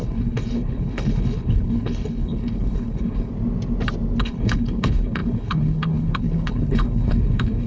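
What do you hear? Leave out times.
Inside a moving car, the engine and road rumble run steadily.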